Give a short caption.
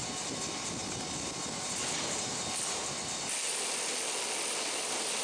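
Steady loud machinery noise at a grain train's unloading pit.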